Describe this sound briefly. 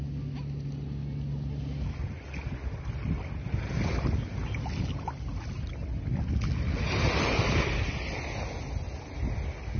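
Small waves washing up the sand and around bare feet at the water's edge, with wind on the microphone.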